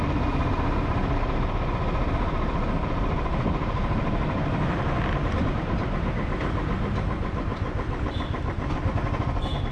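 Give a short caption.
Motorcycle engine running at riding speed under steady road and wind noise.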